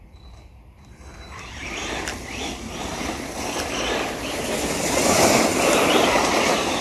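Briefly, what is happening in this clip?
Battery-powered RC car driving over dry fallen leaves.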